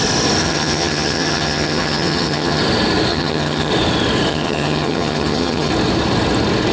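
Toolroom lathe running steadily as a parting tool, lubricated with cutting fluid, cuts through the spinning metal stock to part it off. A faint high whine slides down in pitch around the middle and fades.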